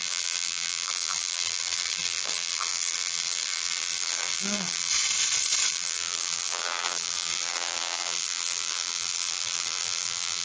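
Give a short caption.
Bite-size pieces of chicken thigh sizzling as they cook, a steady hiss with scattered small pops.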